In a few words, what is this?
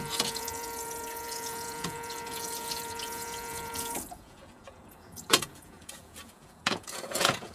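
water tap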